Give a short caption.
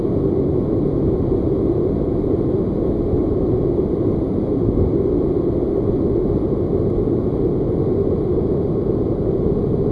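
Waterfall pouring through a narrow slot canyon: a steady rushing of falling water.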